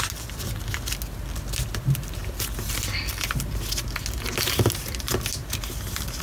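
Origami paper being folded and creased by hand: faint, scattered crinkles and clicks of the sheet.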